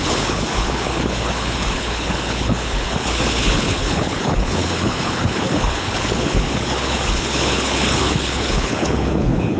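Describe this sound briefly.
Rough sea waves breaking and washing over the boulders of a rock seawall, a continuous surf noise, with strong wind buffeting the microphone.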